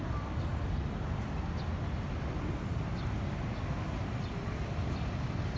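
Outdoor ambience: a steady low rumble with faint, short high chirps now and then.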